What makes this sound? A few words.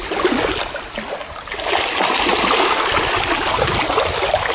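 wind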